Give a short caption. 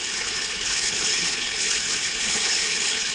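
Onboard sound of a Sodi rental kart running at race pace: a dense, even mechanical rattle and hiss of engine and chassis vibration, with a faint engine note that rises and falls slowly through the corners.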